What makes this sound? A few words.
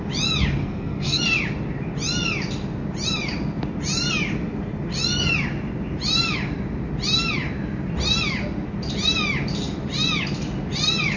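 kitten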